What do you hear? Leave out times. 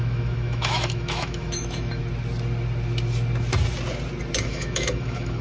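Hand tools working on a truck's sway bar link end and bushing bolts as they are tightened: scattered metallic clicks and knocks.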